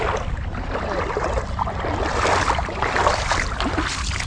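Steady low wind rumble on the microphone, with a hiss of seawater and surf over it.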